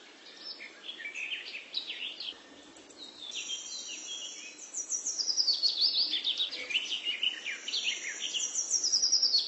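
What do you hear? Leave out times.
Birds chirping and singing.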